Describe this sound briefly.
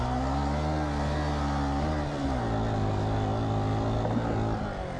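Motorcycle engine running hard as the bike sets off for a jump run.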